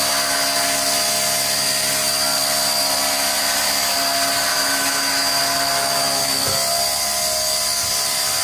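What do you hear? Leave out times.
Blade Nano S2 micro electric RC helicopter flying, its motors and rotors giving a steady high-pitched whine over a buzz.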